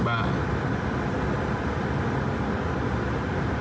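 Steady, even noise inside a car cabin, with a man's voice briefly at the very start.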